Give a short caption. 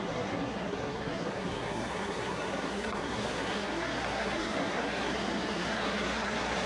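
Semi truck's diesel engine running steadily as it pulls a refrigerated trailer slowly past, loudest as the tractor goes by.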